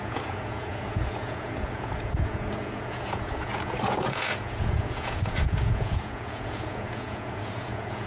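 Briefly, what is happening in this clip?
Paper and cardstock rustling and rubbing as the pages of a handmade paper journal are handled and pressed flat.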